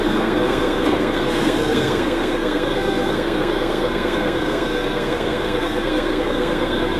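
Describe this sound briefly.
Mercedes-Benz Citaro C2 G articulated bus with a ZF Ecolife automatic gearbox, running steadily at a low level.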